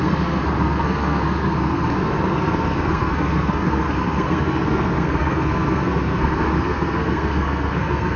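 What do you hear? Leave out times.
A New Hira self-propelled combine harvester running while it harvests: its engine and threshing machinery make a loud, steady drone that slowly grows fainter.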